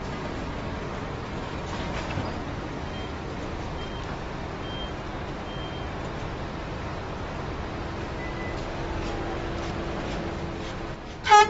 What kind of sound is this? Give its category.
Soundscapes > Urban